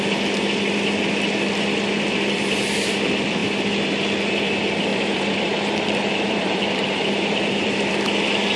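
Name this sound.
fire engine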